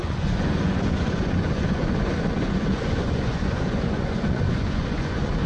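Motorcycle running along a rough dirt road: a steady engine and road rumble with many small jolts as the bike rides over ruts and loose stones, and one sharp knock about a quarter second in.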